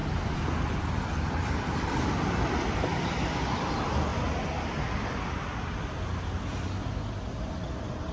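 Road traffic on a city street: vehicle engine and tyre noise, a little louder a few seconds in, then easing off.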